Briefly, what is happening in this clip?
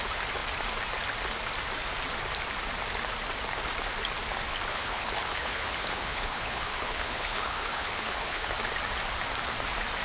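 Steady rain: an even hiss of falling drops with scattered small ticks, unchanging throughout.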